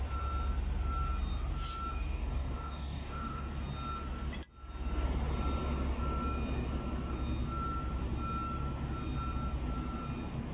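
A heavy machine's engine running with a steady low rumble, over which a reversing alarm beeps repeatedly, about twice a second, until it stops about ten and a half seconds in. The sound drops out for a moment about four and a half seconds in.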